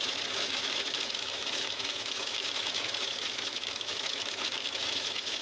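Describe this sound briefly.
Hail pelting a window: a dense, steady clatter of countless small hailstones ticking on the glass, mostly high and bright.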